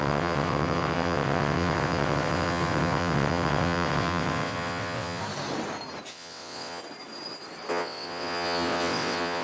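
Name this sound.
street traffic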